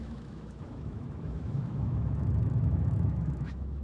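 Boat engine running with a steady low hum, swelling to a louder low rumble for about two seconds in the middle.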